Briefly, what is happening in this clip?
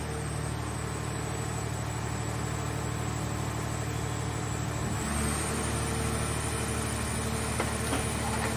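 Hydraulic scrap-car baler running with a steady, loud hum from its motor and pump as its press lid folds down and compresses a car body.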